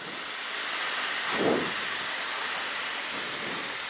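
Steady rush of wind past an open-sided light aircraft cockpit as it glides in with the engine throttled back to idle. A short, louder sound stands out about one and a half seconds in.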